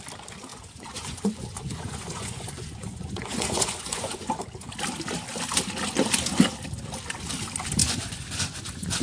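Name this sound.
water splashing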